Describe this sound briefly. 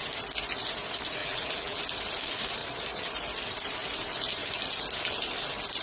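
Light rain falling steadily: an even hiss of rain dotted with many fine droplet ticks.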